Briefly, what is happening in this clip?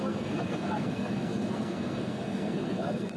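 Steady cabin noise of an Embraer 170 descending on approach, its General Electric CF34-8E turbofan engines running with a low hum and a faint steady high whine, heard inside the cabin.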